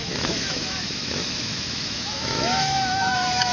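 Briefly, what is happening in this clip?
A column of motorcycles riding past, engines and tyre noise running steadily.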